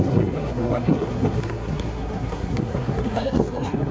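Vehicle driving along a loose gravel road: a steady rumble of engine and tyres with scattered small knocks, and wind buffeting the microphone held out of the window.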